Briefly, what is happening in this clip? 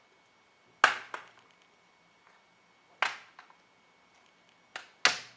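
Clips of a Dell XPS 15's aluminium base cover snapping loose as a plastic pry tool works along its edge.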